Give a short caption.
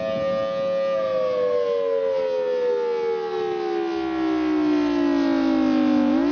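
Federal Signal Thunderbolt 1000T outdoor warning siren sounding the Attack signal, a loud wail of two close pitches together.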